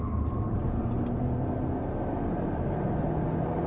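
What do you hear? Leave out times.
Mazda 3 MPS's turbocharged 2.3-litre four-cylinder engine heard from inside the cabin, driven hard on track. Its pitch climbs under acceleration and drops back at each gear change or lift, again and again.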